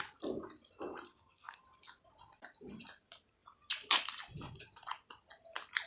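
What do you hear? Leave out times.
Close-miked eating sounds of a person chewing and biting food: irregular small mouth clicks, with a few louder, sharper crunches scattered through.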